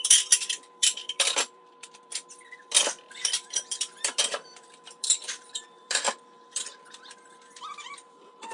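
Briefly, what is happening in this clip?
Dishes, glasses and cutlery clinking and knocking as they are taken out of dishwasher racks and stacked into kitchen cabinets.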